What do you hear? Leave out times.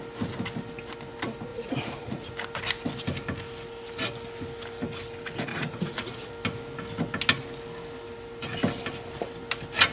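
Caliper piston wind-back tool being turned by hand against a rear brake caliper piston, giving irregular metal clicks and scrapes as the piston is screwed back, over a faint steady hum.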